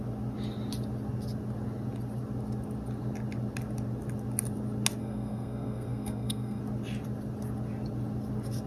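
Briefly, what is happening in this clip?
Scattered faint clicks and taps of a plastic and metal extended magazine release being handled and fitted onto a Savage 64 rifle magazine, over a steady low hum.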